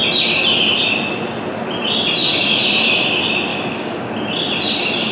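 Recorded bird-chirp guide sound on a station platform, played in three short bursts of chirping about every two and a half seconds over the platform's steady background noise. It is the kind of chirp played at platform stairs to guide visually impaired passengers.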